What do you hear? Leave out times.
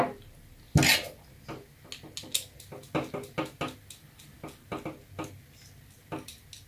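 Small irregular clicks and taps of wires, a plastic lamp holder and a screwdriver being handled on a wooden desk while wiring a light switch.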